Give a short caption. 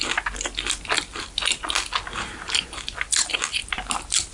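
Close-miked crunching and chewing of crisp, flaky kouign-amann pastry, a steady run of small crackles.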